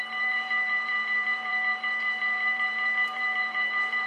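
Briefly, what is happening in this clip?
Dutch automatic half-barrier level-crossing warning bells ringing loudly and without a break: the signal that a train is approaching and the barriers are closing.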